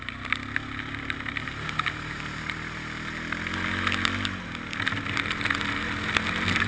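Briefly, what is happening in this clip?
ATV engine running as the quad rides through standing water and mud, its pitch rising and falling with the throttle, over a steady hiss of water and mud spray with many small sharp clicks.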